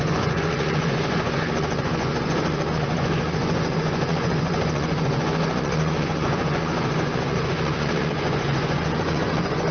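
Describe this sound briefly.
Robinson R66 helicopter running on the ground with its main rotor turning, powered by its Rolls-Royce RR300 turboshaft.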